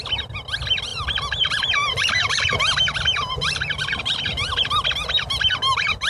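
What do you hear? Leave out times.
A Weimaraner chewing a squeaky Kong ball toy.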